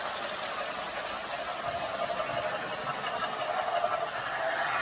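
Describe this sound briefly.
Tinplate electric toy trains running on three-rail tubular track, making a steady mechanical running noise.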